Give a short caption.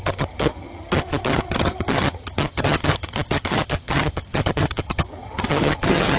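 Crackling bursts of static over a steady hum and hiss from an analog FPV video link's audio channel.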